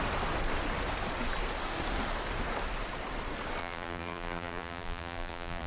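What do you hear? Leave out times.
Sea waves washing over and around shore rocks: a steady rush of water.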